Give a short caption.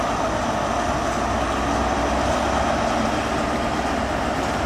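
Class 43 HST power car diesel engine running steadily as the train moves past, joined by the rumble of carriages on the rails.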